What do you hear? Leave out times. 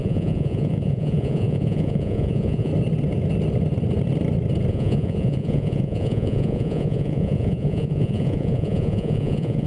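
Go-kart engines running steadily at low speed, close to an onboard microphone, with no revving up or down.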